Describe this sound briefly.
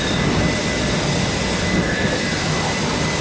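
NSW 36 class steam locomotive 3642 hissing steam loudly and steadily as it stands at the platform.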